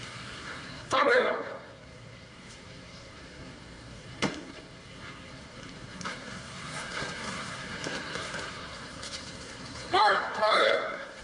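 A man's short shout, a single sharp click or knock about halfway through, then two more shouted words near the end, over a low steady room tone.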